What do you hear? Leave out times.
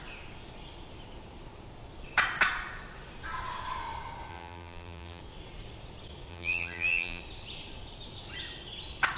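A wild turkey gobbler gobbling again and again, each gobble a loud rattling burst, with faint high-pitched songbird trills between them.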